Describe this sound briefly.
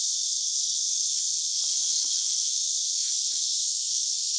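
A loud, steady, high-pitched insect chorus drones without change. A few faint knocks sound underneath it.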